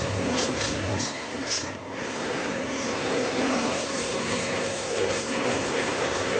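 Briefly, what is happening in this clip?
Pressure washer running and spraying water into a stone basin: a steady motor hum under the hiss of the spray, starting with a few short bursts before running continuously. It is a weak unit, high-pressure in name only.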